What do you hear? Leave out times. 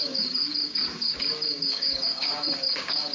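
Crickets chirping in a steady, fast-pulsing trill, with scattered small crackles from a wood cooking fire.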